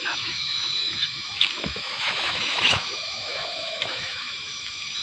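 Footsteps through dry leaf litter and undergrowth brushing against the body while walking, with a few sharper cracks, the loudest about two and a half seconds in, over a steady high-pitched drone.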